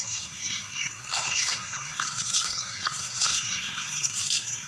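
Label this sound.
water splashing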